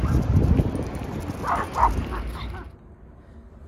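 A dog gives two short yips about halfway through, over a low rumble of handling noise on the microphone.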